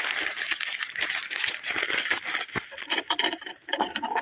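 Thin plastic courier bag crinkling and rustling as hands squeeze and turn it. The crinkling is dense at first and thins to scattered crackles near the end.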